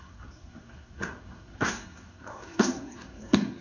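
A snowboard knocking against a low wooden box, four short knocks at uneven intervals.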